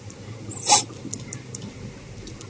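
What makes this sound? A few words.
fly tying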